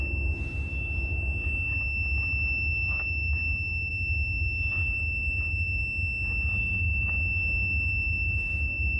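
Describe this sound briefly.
Magnetic through-wall locator's receiver giving a continuous high-pitched beep, the sign that it is centred over the transmitter on the other side of the wall. A steady low rumble runs underneath, with a few small handling clicks.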